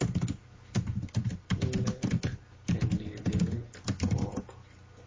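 Typing on a computer keyboard: quick runs of keystroke clicks with short gaps, stopping shortly before the end.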